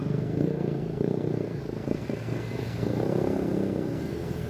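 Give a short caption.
Street traffic.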